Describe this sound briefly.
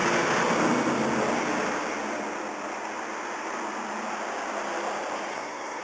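A road vehicle passing by.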